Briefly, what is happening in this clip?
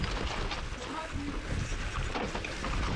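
A 2019 YT Capra carbon mountain bike riding down a trail: tyres on dirt, with frequent knocks and rattles from the bike over rough ground and wind rumbling on the GoPro's microphone.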